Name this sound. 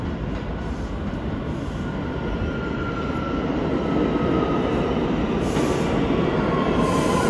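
subway train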